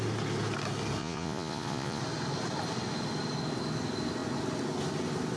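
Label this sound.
vehicle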